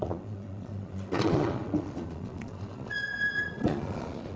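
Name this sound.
heat press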